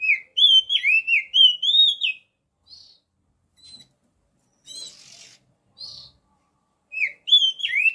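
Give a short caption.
Male oriental magpie-robin singing.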